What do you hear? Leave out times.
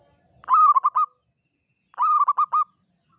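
Zebra dove (perkutut) cooing.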